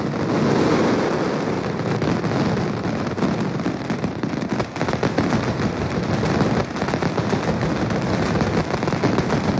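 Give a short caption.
Mascletà firecrackers (masclets) going off in a dense, unbroken roll of bangs, the ground-shaking terremoto finale of the display.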